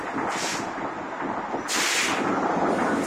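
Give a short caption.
A CNG-powered Designline commuter coach running close by as it moves off, its engine rumbling steadily.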